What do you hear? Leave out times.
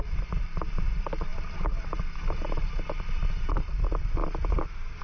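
Motorcycles riding over a rough gravel road: a steady low engine-and-wind rumble on the microphone, broken by many short, irregular knocks and rattles from the bumps.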